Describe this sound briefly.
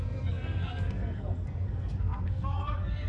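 Softball players' distant shouts and chatter across the field over a steady low rumble.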